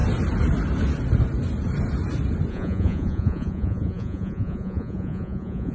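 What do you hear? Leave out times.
Aftermath of a massive explosion: a loud, low rumble with the blast wind buffeting the microphone, slowly dying away.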